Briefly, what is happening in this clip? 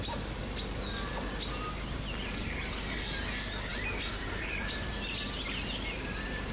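Rainforest ambience: many birds calling and chirping in short, overlapping phrases over a steady high hum of insects.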